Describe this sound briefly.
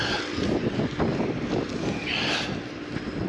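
Wind rumbling on the microphone.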